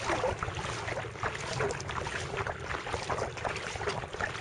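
Kayak paddle blades dipping and splashing in the water stroke after stroke, with water rushing past the racing kayak.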